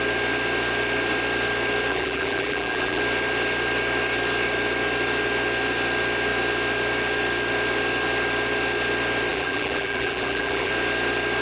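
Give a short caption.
Small DC hobby motor driving a homemade mini water pump: a few crackles as its bare wires are touched together.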